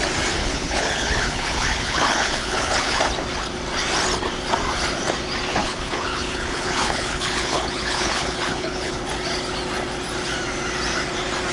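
Several eighth-scale electric off-road RC buggies racing on a dirt track, their brushless motors whining up and down in pitch as they speed up and slow down over a rushing noise of tyres, with scattered clicks. A steady low hum runs underneath.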